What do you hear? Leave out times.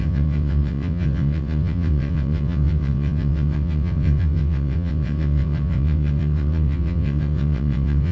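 Steady ticking from an old analog tachograph in a freight locomotive's cab, over the low rumble of the moving locomotive.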